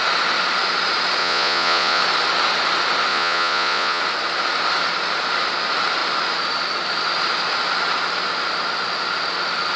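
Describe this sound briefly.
Cessna T210's engine and propeller in steady cruise flight, a constant drone mixed with the rush of air over the airframe and camera.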